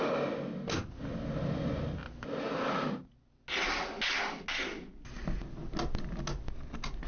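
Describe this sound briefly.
Small neodymium magnetic balls clicking and rattling as they snap together, with sheets of balls pressed onto and peeled off a block built of them.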